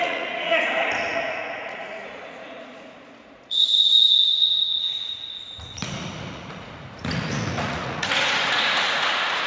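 Futsal in an indoor hall: voices at first, then a referee's whistle held for about two seconds, a sharp thud of the ball being struck about five and a half seconds in, and a loud crowd cheer rising from about seven and a half seconds in, in the echo of the hall.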